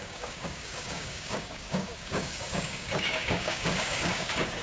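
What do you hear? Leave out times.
GWR 'Large Prairie' 2-6-2T steam tank locomotive working at low speed, steam hissing throughout.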